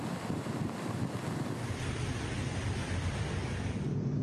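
Steady rush of floodwater in a flooded street, with wind buffeting the microphone. The sound changes abruptly about two seconds in and again near the end.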